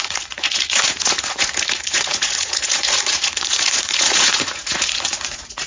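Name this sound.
packaging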